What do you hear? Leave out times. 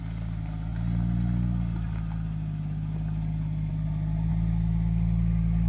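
Four-wheel-drive vehicles driving slowly past on a rough dirt track, engines running at low revs with a steady low drone.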